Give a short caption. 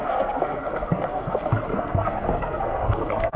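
Muffled underwater water noise picked up by a submerged action camera, with gurgling and a steady hum throughout.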